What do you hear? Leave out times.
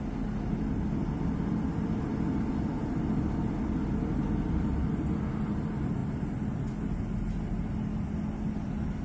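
Class 150 Sprinter diesel multiple unit heard from inside the carriage while under way: the steady hum of its underfloor diesel engines and rumble of the wheels on the rails.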